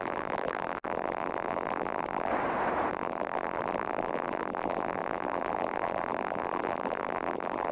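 Steady rushing of a river flowing over shallow rapids, with a brief louder burst and a sudden short break about a second in.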